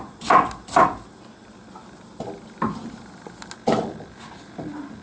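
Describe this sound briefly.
Knife chopping apples into small cubes on a wooden cutting board.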